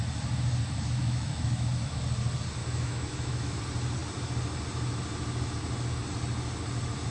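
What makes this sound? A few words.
engine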